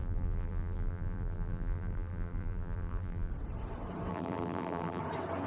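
Cargo van driving on a country road, with low road and engine rumble heard inside the cab. About three and a half seconds in, the rumble gives way to a steadier, softer outdoor hiss.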